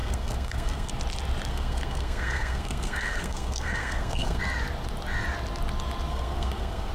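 Guinea pigs chewing leafy greens right at the microphone: a steady run of small crisp crunching clicks. A crow caws five times in the background, a little under a second apart, starting about two seconds in.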